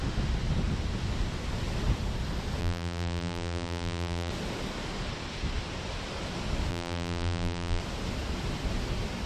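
Water pouring through a spillway gate and churning into the channel below, a steady rushing noise, with wind buffeting the microphone.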